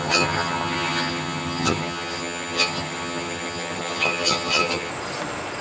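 Steel wrench clinking against a bolt-on puller on the crankshaft damper pulley, in sharp single metallic clinks with a short ring. There are three spaced strikes, then a quick run of three near the end.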